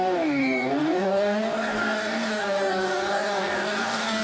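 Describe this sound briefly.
Small rally car's engine running hard at high revs under full throttle as it races along the course.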